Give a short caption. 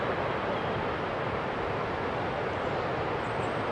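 Steady rushing of mountain waterfall water.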